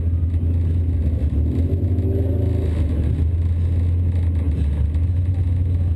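1988 Honda Civic's four-cylinder engine idling, a steady low drone heard inside the gutted cabin, with a brief rev rising in pitch about one and a half seconds in.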